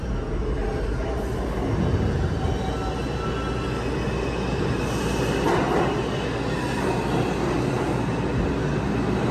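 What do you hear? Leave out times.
R142-series New York City subway express train running into the station alongside the platform and slowing to a stop, with continuous wheel and motor noise and a steady low hum.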